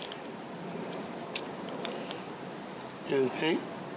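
A steady high-pitched whine runs throughout, with a few faint light clicks as the brass CSST fitting and its sleeve are handled.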